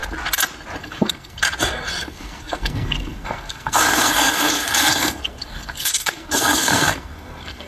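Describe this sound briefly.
Close-miked slurping of soupy rice noodles.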